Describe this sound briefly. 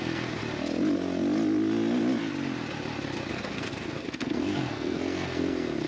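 Dirt bike engine at race pace, heard from on the bike. Its pitch rises and falls constantly with throttle and gear changes.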